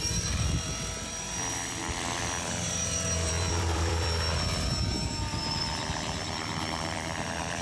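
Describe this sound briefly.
Align 500-size electric RC helicopter on a 6S battery.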